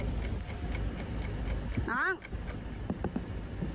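Car engine idling with the air conditioning running: a steady low rumble heard from outside the locked car, with a couple of light clicks a little after three seconds in.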